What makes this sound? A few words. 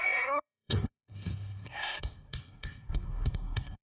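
cat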